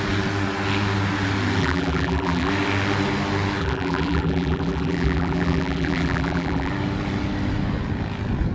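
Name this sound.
side-by-side engine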